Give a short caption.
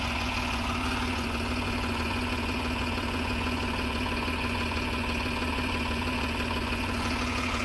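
Diesel tractor engine running with a steady note.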